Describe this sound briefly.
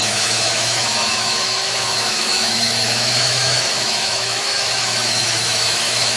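Electric angle grinder with a sanding disc running steadily at full speed, a constant high whine over the rasp of the disc sanding a flat wooden panel.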